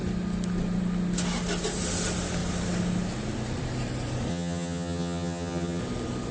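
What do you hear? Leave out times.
Car engine running steadily, a low hum that wavers slightly in pitch.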